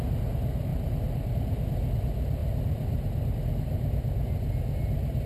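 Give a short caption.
Kawasaki Vulcan Voyager 1700's V-twin engine under way with the bike in motion.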